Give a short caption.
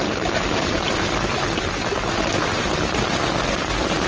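Steady rain falling on leaves, plant pots and wet paving, heard as an even hiss with many small drop hits.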